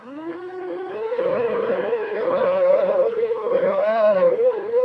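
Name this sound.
drone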